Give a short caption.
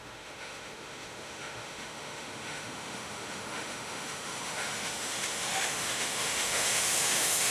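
Steam locomotive passing: a hiss of steam builds up.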